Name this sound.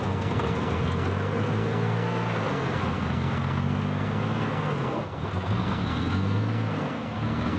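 diesel engine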